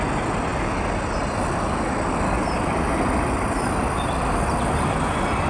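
Distant BR Class 56 and Class 50 diesel locomotives working, heard as a steady, even rumble.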